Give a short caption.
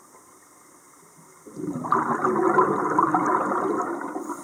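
Scuba exhalation bubbles from a regulator, heard underwater.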